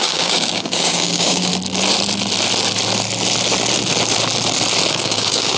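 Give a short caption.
Clear plastic packaging bag crinkling and rustling in the hands as a pair of garden gloves is pulled out of it, in quick irregular crackles.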